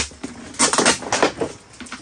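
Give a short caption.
Plastic wrapping film being pulled and crinkled off a stack of red plastic basins, with irregular rustling and a few sharp knocks as the basins are handled and pulled apart.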